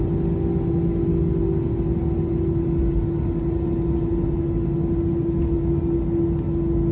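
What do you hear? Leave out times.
Jet engines of an easyJet Airbus A320-family airliner running at taxi power, heard inside the cabin.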